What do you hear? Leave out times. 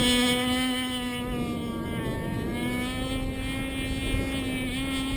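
RC catamaran boat's motor running at speed on the water, a steady high whine that rises and falls slightly in pitch.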